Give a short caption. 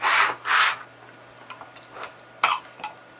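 Mac Mini's plastic casing being pressed and worked back together: a run of small plastic clicks, creaks and scrapes as the case's inner hooks catch.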